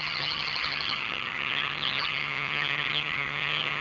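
Songbirds chirping in a dense outdoor chorus, with a rapid high trill in the first second.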